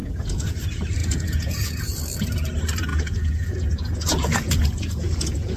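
Boat's engine idling with a steady low rumble, with a few faint knocks near the end.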